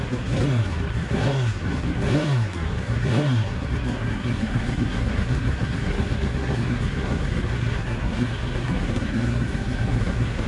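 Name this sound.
motorcycle engine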